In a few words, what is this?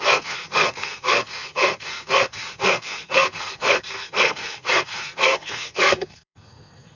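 hand saw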